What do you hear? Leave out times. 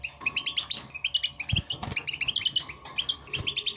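European goldfinch chatter: rapid, dense twittering of short high calls, the 'batbata' contact calls goldfinches give to call to one another in the wild.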